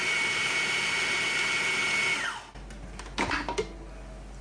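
Braun food processor motor running with a steady whine while blending green chillies into paste. About two and a half seconds in it is switched off and the whine falls away as it spins down. A few clicks follow as the lid is taken off.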